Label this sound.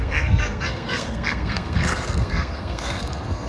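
duck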